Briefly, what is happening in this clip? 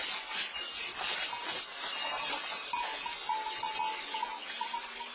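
A rooster and a goat scuffling: a run of sharp knocks and clattering.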